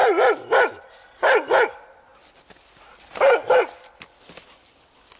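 A dog barking at a person in short runs of two or three barks, with pauses of a second or more between the runs.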